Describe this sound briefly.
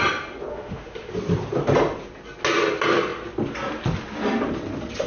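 Dishes and metal cookware clattering and clinking as they are handled and tossed into a trash bag, in an irregular run of knocks and clanks, some ringing briefly.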